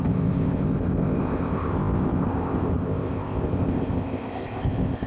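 JR 115 series electric multiple unit rolling past close by as it pulls into a station, a steady loud rumble of wheels and running gear with irregular clacks over the track.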